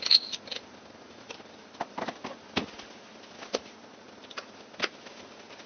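Scattered light knocks and clicks of someone moving about and handling things in a kitchen, with a short high squeak just after the start.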